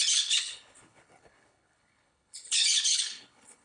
Sound effects > Animals
Parrots - White-winged Parakeets
These are calls of the white-winged, or canary-winged parakeet, a parrot found in naturally the Amazon, and were recorded with an LG Stylus 2022 at Hope Ranch.
amazon, bird, exotic, jungle, parakeet, parrot, rainforest, tropical, zoo